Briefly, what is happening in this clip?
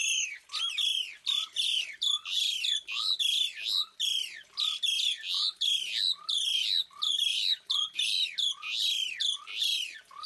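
Javan pied starlings (jalak suren) calling.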